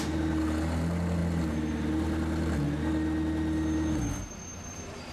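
McLaren P1 GTR's twin-turbo V8 idling steadily, then cutting off about four seconds in. A louder rushing noise comes in near the end.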